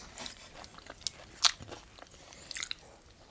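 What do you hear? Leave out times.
Close-up sounds of eating with the fingers: chewing and wet mouth clicks on rice with fried beans and potato, and fingers gathering food on a steel plate. Irregular sharp clicks throughout, a few of them louder.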